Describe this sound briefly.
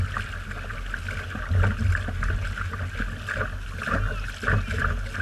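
Water splashing and lapping against a small boat's hull, irregular slaps over a steady low rumble of wind.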